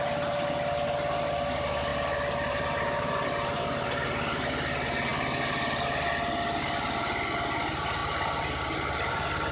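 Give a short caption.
Ursus C-330M tractor's two-cylinder air-cooled diesel running steadily at full throttle, labouring under load on a steep uphill climb.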